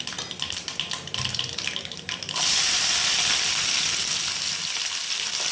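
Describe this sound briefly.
Hot oil sizzling in a nonstick kadai, first lightly with a tempering of dried red chillies and dal and clicks of a spatula.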